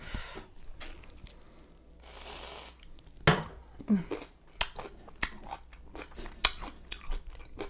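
A short hiss of an aerosol whipped-cream can spraying about two seconds in, then close-up crunchy chewing of a small sour pickle topped with whipped cream, a run of sharp wet crunches.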